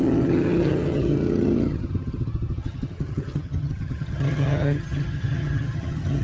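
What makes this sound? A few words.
motorcycle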